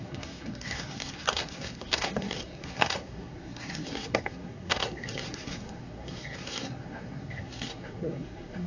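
Camera shutters clicking at irregular intervals, sometimes two in quick succession, with a few short high beeps among them, over a low room murmur as photographers take pictures.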